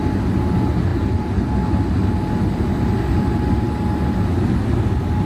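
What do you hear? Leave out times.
Jet airliner's engines at takeoff thrust heard from inside the cabin: a loud, steady rumble with a constant whine above it through the takeoff roll and climb-out.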